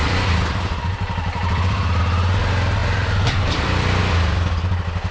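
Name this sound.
motorcycle engine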